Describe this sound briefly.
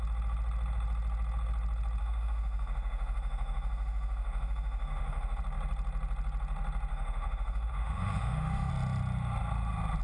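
Kawasaki Ninja 250's parallel-twin engine running while the bike is ridden, under heavy wind rumble on the microphone. The engine note rises and falls a few times early on, holds fairly steady for a long stretch.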